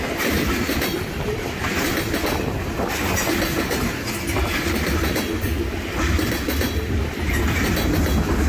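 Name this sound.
freight train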